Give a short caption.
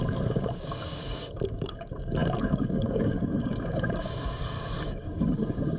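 Scuba regulator breathing, close to the camera.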